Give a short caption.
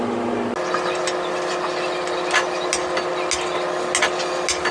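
A utensil clicking and scraping against a ceramic baking dish as a corner piece of baked cassava cake is cut and lifted; a dozen or so sharp, irregular clicks over a steady hum.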